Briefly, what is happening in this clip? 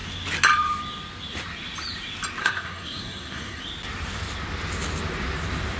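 A knife cutting and prying into a halved tender green jackfruit, giving four or five sharp clicks and knocks.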